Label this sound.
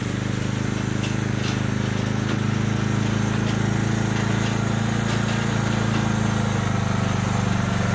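vehicle engine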